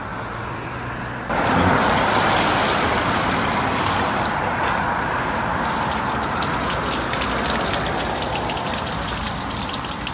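Water pouring onto asphalt and running into a storm drain grate. It starts suddenly about one and a half seconds in and carries on as a steady splashing rush.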